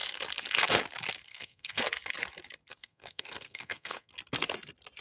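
Foil wrapper of a Panini Prizm football trading card pack crinkling and tearing as it is ripped open by hand. A dense run of crackles that stops near the end.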